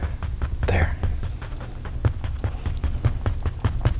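Bristle paint brush tapped repeatedly against a wet oil-painted canvas to lay in grass, a run of quick light taps about five a second, with a soft breath about a second in.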